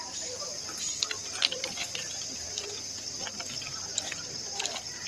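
Steady high-pitched drone of forest insects, with irregular light clicks and ticks over it.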